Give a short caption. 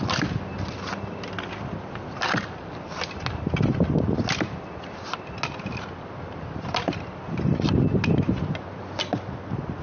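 A 45-pound black locust longbow shot over and over with a pinch-grip release.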